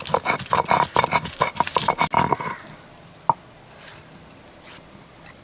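Stone roller rocked rapidly over a grooved stone grinding slab (sil-nora), crushing dried red chillies: a quick run of stone-on-stone knocks and grinding for about two and a half seconds, then a single sharp knock a second later.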